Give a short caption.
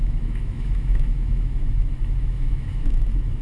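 Car driving slowly, its engine and tyres giving a steady low rumble, with wind noise on the microphone of a camera mounted outside the car.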